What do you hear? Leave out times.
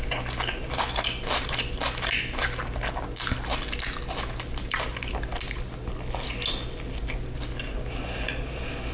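Close-miked chewing and biting into a slice of shrimp and cheese pizza: a continuous run of small crunches and mouth clicks over a steady low hum.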